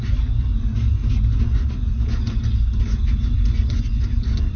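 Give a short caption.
Newborn puppies suckling at their mother's teats, making faint, rapid little clicks, over a steady low rumble.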